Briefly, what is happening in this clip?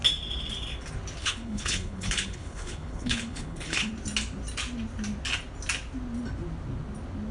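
Hand-twisted spice grinder worked over a frying pan.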